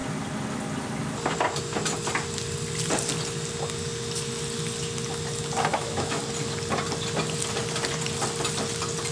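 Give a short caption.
Dough sticks deep-frying in a commercial fryer: the oil bubbles and sizzles over a steady kitchen hum.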